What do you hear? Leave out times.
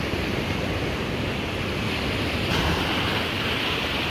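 Ocean surf washing up a sand beach: a steady rush of waves, with wind on the microphone.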